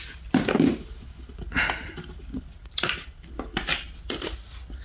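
A plastic TV remote control and its AA batteries being handled while the battery cover is worked off: a series of irregular sharp plastic clicks and knocks.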